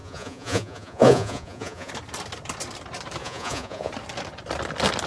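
Clear plastic packaging crinkling and rustling as it is handled and pulled off a doll, thickening over the last second or so. A single sharp knock about a second in is the loudest sound.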